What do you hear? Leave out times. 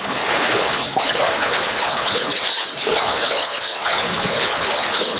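Kayak paddle strokes splashing in the water, with water washing and sloshing along the kayak's hull as it is paddled steadily.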